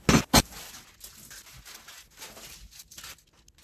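Handling of a foil fringe curtain and its plastic packaging: two short, sharp noises close together about half a second in, then faint, scattered rustling and crinkling.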